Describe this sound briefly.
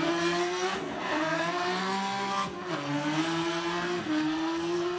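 Drift car engine revving hard while the car slides, its pitch rising and falling as the throttle is worked, with tyres squealing.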